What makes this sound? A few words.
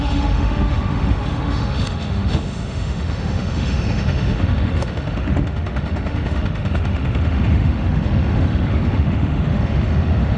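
freight train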